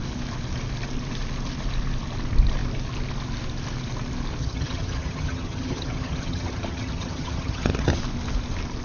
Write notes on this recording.
Wriston fountain after being "bubble-bombed."